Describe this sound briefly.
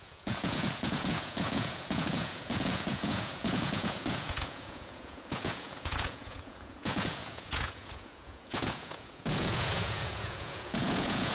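Fireworks display.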